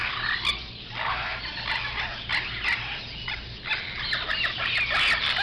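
A roomful of caged parrots and parakeets squawking and screeching, many short overlapping calls at once, with a faint steady low hum underneath.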